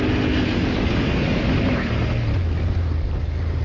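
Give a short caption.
2020 Yamaha Ténéré 700's 689 cc parallel-twin engine under way on a dirt track, its revs climbing and dropping back several times as the bike accelerates and shifts, over a steady rushing noise.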